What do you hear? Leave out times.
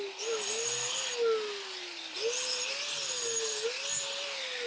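4.5-inch angle grinder with a tuck-pointing blade grinding out a mortar joint in brick, its whine dipping and rising as the blade bites and eases.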